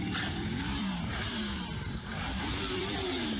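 Motorcycle engine running, its pitch rising and falling again and again, about once every second or two, as the bike swings through the air on straps.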